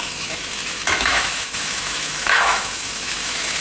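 Boiled noodles being stir-fried with a chicken masala mixture in a hot pan: a steady sizzle, with a few short scraping stirring strokes about a second in and again near the middle.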